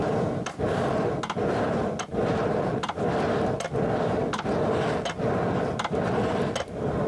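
Wooden Chinese box bellows being pumped steadily, a continuous rush of air blasting into a charcoal forge, with a sharp wooden clack about every three-quarters of a second as the stroke changes.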